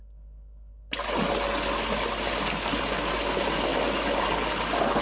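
SEAFLO 1100 GPH automatic bilge pump switching on abruptly about half a second in as its float switch is tripped, then pumping hard: a loud, steady gush of water from its 1-1/8 inch outlet splashing and churning in a full sink.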